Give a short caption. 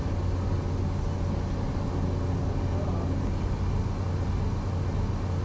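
Steady low rumble and hum of a stopped car's idling engine, heard from inside the cabin, with city street traffic around it.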